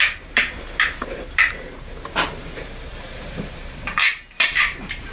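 Irregular sharp clicks and light knocks as a caulk gun is picked up and handled over the track, about ten in all, with a pause in the middle and a louder click just past three and a half seconds in.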